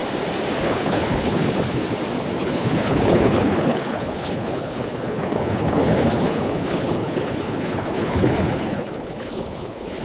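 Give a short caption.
Sea waves washing onto a beach, with wind buffeting the microphone.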